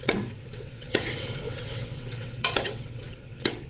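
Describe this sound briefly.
A metal spoon stirring and scraping a frying masala mixture of jackfruit and soya chunks in a pressure cooker, with irregular clinks against the pot over a steady sizzle.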